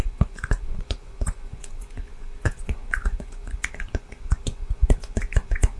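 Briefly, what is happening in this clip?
Inaudible ASMR whispering, breathy and unintelligible, right against a condenser microphone. Frequent sharp wet mouth clicks run throughout.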